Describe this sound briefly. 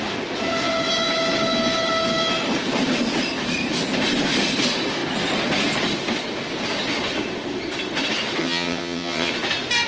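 Indian Railways passenger train running, heard from inside a general coach: a steady rumble with clatter of wheels over rail joints.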